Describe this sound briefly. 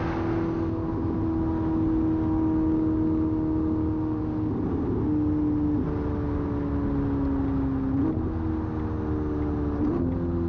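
Ferrari SF90's twin-turbo V8 with a Novitec sport exhaust, slowing down.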